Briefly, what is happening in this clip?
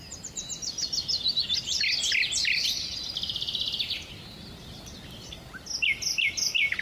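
Songbirds singing in the woodland, phrase after phrase of rapid repeated notes and trills, over a quiet steady background hiss.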